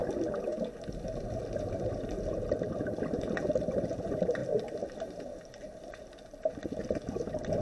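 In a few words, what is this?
air bubbles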